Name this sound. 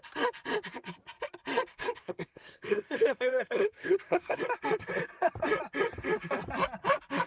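laughter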